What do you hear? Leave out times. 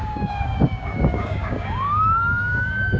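Emergency vehicle siren wailing in a slow cycle.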